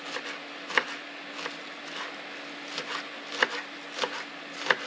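Kitchen knife dicing spring onions on a wooden chopping board: about eight sharp knocks, unevenly spaced, over a steady low hum.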